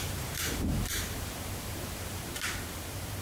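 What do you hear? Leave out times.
Sony RX10-series camera buttons and controls clicking as they are pressed, about seven short sharp clicks spaced unevenly.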